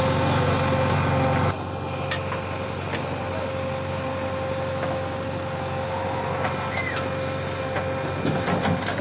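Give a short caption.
JCB 3DX backhoe loader's diesel engine running steadily while the backhoe digs.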